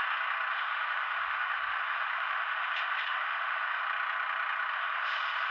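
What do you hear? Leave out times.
Sound decoder in a PIKO model of a DB class 245 diesel locomotive playing a steady diesel-engine idling sound through the model's small speaker, thin and with no deep bass.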